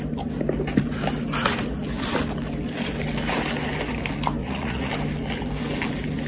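A person biting into and chewing a chicken sandwich close to the microphone: soft, scattered crunches and wet chewing over a faint steady hum.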